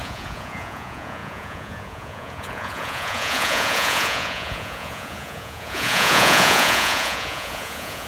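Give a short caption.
Small waves lapping and washing up onto a sandy beach from calm, shallow water.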